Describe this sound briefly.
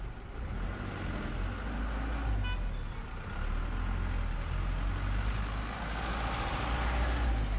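Street traffic: a steady low rumble.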